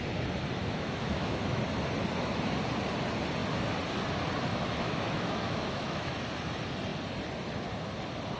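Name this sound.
ocean waves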